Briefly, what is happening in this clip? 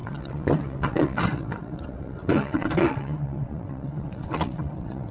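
Alpine coaster sled rolling along its steel rail track: a steady low rumble broken by several sharp clunks and knocks.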